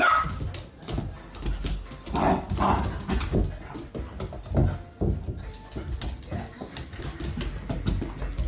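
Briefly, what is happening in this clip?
Two puppies, a cockapoo and a French bulldog–pug cross, play-fighting.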